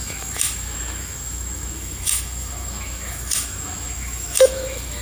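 Four sharp clicks at uneven gaps of one to two seconds as beads are moved on a phone's on-screen abacus app; the last click carries a brief low ring.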